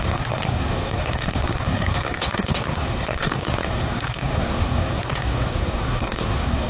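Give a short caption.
Makeup brush being worked over the face, giving short scratchy rubbing sounds in irregular clusters.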